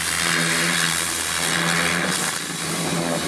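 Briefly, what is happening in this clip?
Pressure washer jet blasting the bark off a log.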